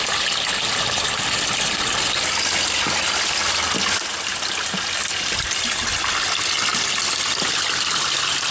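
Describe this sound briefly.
Pond water pouring from a tipped urn spout into the pond, a steady splashing gush. This is the pump's return flow.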